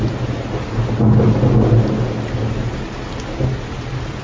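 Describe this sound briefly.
Steady rain falling on water.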